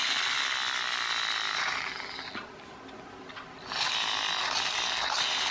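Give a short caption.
Toy truck's plastic friction (flywheel) motor whirring with a high gear whine and a clicking rattle as its wheels are spun.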